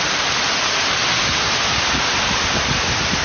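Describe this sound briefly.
Heavy downpour hissing steadily on a road.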